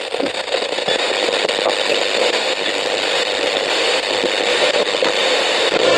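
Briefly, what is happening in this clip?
Steady crackling static with scattered faint clicks, like an old radio or a worn record.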